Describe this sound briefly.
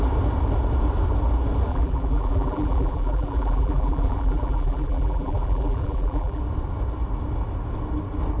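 Motorcycle engine running at a steady cruise with heavy wind and road rumble.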